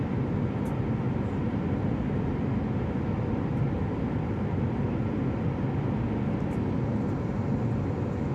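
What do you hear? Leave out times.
Jet airliner cabin noise during the climb after takeoff: the wing-mounted turbofan engines and the airflow make a steady rush, with a few faint steady tones above it.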